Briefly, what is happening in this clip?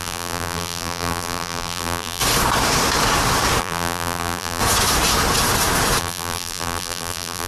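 Paintbrush scrubbing a wet clay-based panel line wash over the surface of a plastic scale model jet.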